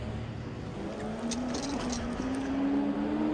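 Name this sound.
e-bike motor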